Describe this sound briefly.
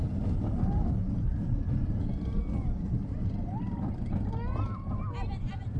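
Expedition Everest roller coaster train running along the track: a loud, steady rumble with wind on the microphone.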